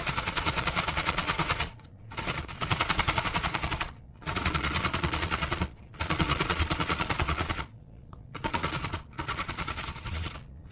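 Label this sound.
knife chopping, grater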